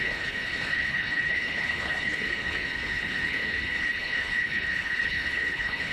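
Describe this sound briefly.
Radio-control model airplane's motor and propeller running steadily in flight, heard as a high whine from the onboard camera's microphone, with wind rumbling on the mic.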